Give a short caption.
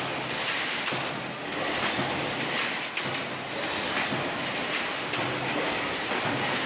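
An 18-litre can body production line running: steady machinery noise with metallic clicking and clatter. A regular low pulse repeats under it as tinplate can bodies are carried along the conveyor.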